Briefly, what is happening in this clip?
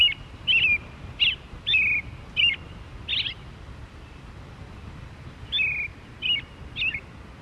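A bird chirping: short, clear notes repeated in several runs.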